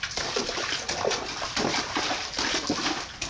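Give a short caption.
A dog splashing in shallow standing water, pawing and nosing at a rock on the bottom, in irregular bursts of splashes.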